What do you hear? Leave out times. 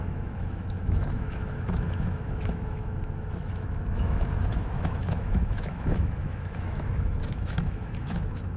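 Kitten chewing and licking cat food off a paper plate close to the microphone.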